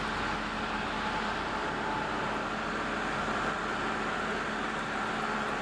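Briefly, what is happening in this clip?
Diesel work-train locomotives running steadily under a constant wash of traffic noise, with a faint steady hum throughout.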